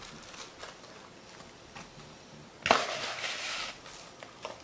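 Granular brown-sugar and salt dry-brine mix poured from a plastic tub onto tuna strips in a plastic container: a sharp knock about three seconds in, then about a second of grainy hiss, with faint handling clicks and taps otherwise.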